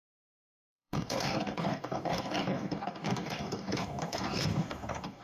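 About a second of dead silence, then a sudden burst of dense clattering noise full of sharp clicks that fades away toward the end.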